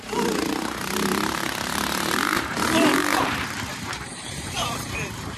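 Dirt bike engine running under way, with wind rushing over the microphone. Wordless shouts from a rider ride over it, loudest about two and a half seconds in.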